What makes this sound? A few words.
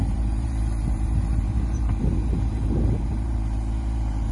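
tractor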